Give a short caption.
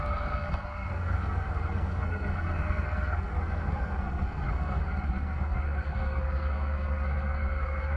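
Motorcycle riding at road speed, heard from a bike-mounted camera.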